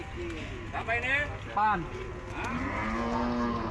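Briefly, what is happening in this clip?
Cattle mooing: several calls that rise and fall in pitch.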